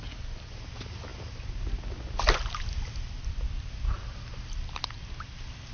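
Handling sounds in a kayak while a redfish is unhooked in a landing net: a few light knocks and clicks over a steady low rumble. The loudest is a sharp knock about two seconds in, with a couple of smaller clicks around five seconds.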